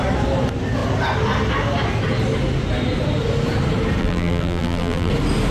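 Street traffic ambience: a steady rumble of motor vehicles with indistinct voices mixed in.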